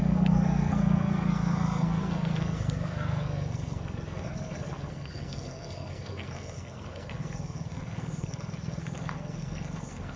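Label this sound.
stream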